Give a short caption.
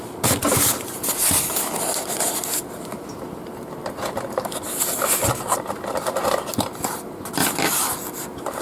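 Action-figure packaging being unpacked by hand: clear plastic blister trays crinkling and clicking, with cardboard and styrofoam scraping and rustling in irregular bursts.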